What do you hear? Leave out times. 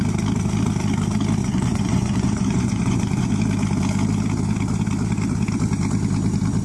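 Boss Hoss trike's V8 engine idling steadily, with a deep, even exhaust note and no revving.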